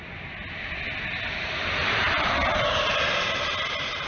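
A road vehicle passing by: its tyre and road noise swells steadily to a peak about two and a half seconds in, then begins to fade.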